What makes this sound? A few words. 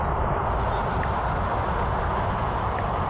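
train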